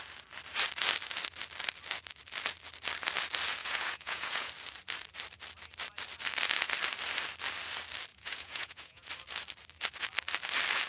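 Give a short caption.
Microphone handling noise: dense, irregular crackling and rustling as the hand-held recording device is gripped and shifted.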